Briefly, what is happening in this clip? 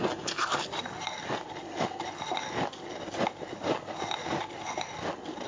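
Close-miked eating from a bowl with chopsticks: continuous wet slurping, chewing and quick mouth clicks and smacks.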